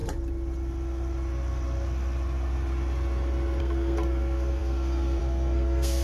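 Concrete pump truck's engine running steadily with a constant low hum, with a brief hiss about six seconds in.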